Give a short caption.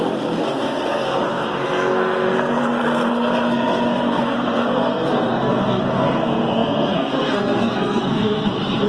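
NASCAR Cup Series stock cars' V8 engines running as the field circles the track below, a loud steady sound from the grandstand.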